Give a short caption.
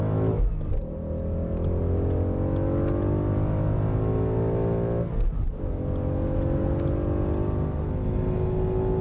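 2016 Ford Mustang GT's 5.0-litre V8 at full throttle, heard from inside the cabin. The revs climb through several gears, with a short dip at each upshift as the car accelerates past 180 km/h.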